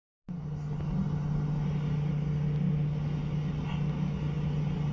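Steady low hum with a background hiss, starting suddenly about half a second in after a moment of silence.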